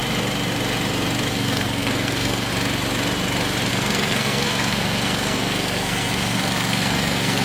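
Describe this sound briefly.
The sawmill's 13.5 hp Briggs & Stratton engine idling with its centrifugal clutch disengaged.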